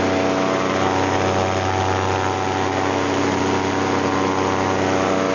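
Paramotor engine and propeller running at a steady throttle in flight, heard from the pilot's seat as a constant, even drone.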